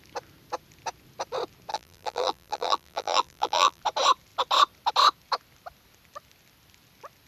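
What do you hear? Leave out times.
Female chukar partridge calling.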